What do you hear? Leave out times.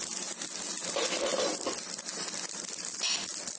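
Oil-brushed hawawshi, meat-stuffed flatbread, sizzling steadily in a hot frying pan.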